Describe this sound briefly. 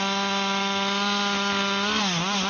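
Husqvarna 555 autotune two-stroke chainsaw running at full throttle, cutting stumps. The engine note wavers and dips as the chain loads up in the wood.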